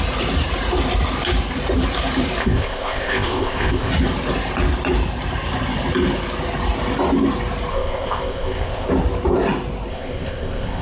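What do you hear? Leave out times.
Chinese cabbage and chikuwa simmering in a frying pan: a steady hiss of bubbling liquid and sizzling, with scattered short knocks and scrapes of utensils against the pan.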